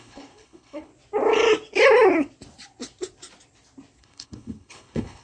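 Shih Tzu puppies barking: two loud yappy barks in quick succession about one and a half seconds in, the second falling in pitch, with a few smaller, quieter puppy sounds just before. Later, light clicks and two soft knocks, as of the puppies moving about the pen.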